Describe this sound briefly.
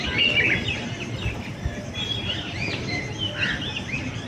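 Small birds chirping, faint.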